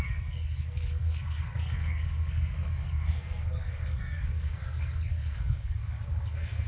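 Many birds chirping and calling in short, rising and falling notes over a steady low rumble.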